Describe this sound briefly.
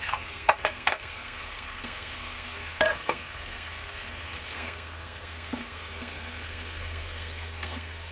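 Chicken and sliced tomatoes sizzling steadily in a metal wok.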